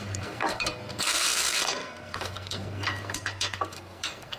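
Power ratchet spinning caliper bracket bolts in: one short burst about one and a half seconds in, with scattered ratchet clicks around it.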